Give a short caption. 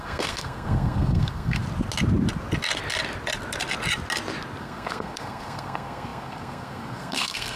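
Casio fx-7700GE graphing calculator being stomped on and knocked about on asphalt: repeated sharp plastic cracks and clatters, with duller thuds of shoe steps between them. The plastic case is holding and not breaking open.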